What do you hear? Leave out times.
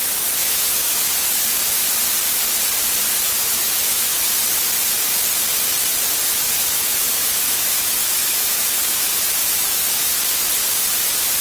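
Loud, steady static hiss spread evenly over all pitches, strongest in the highs.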